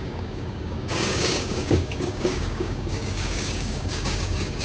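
Rustling of a printed paper picture sheet being handled, with a light tap about two seconds in.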